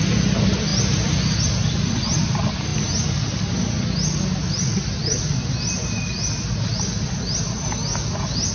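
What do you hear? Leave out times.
Outdoor ambience: a steady low rumble under a high, evenly repeating chirp.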